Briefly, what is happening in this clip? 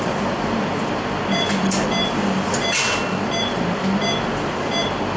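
Implant surgical motor running a contra-angle handpiece that threads a tapered dental implant into the bone.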